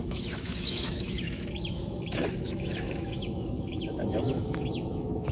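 Small birds chirping over and over in short, high, falling calls, over a steady low rumble.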